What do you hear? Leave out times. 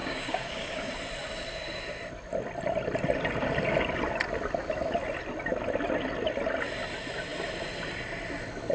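A scuba diver breathing through a regulator, recorded underwater.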